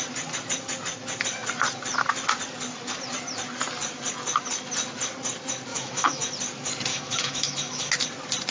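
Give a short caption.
Scattered light clicks and taps.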